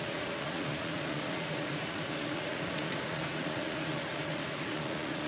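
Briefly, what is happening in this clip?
Steady fan-like rushing and low electrical hum of running equipment in the mechanical room, the hum slowly fading and swelling.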